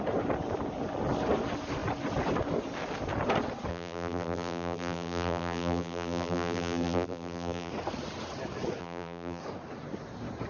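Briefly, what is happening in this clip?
Motor of a wooden water taxi running under way.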